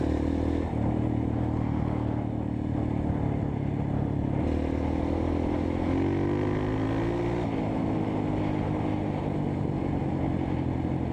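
Honda CRF 230F dirt bike's single-cylinder four-stroke engine running under way at a steady pace. About four and a half seconds in, the engine note climbs for a few seconds, then drops back and holds steady again.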